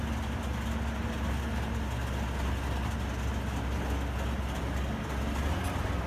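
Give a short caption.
Tracked tank styled as a WWII German Panther driving slowly, its engine running with a steady low rumble.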